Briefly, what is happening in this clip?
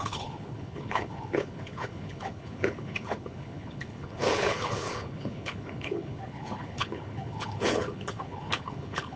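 Close eating sounds of a person eating water-soaked fermented rice with fried potato by hand: quiet chewing with many small wet mouth clicks and smacks.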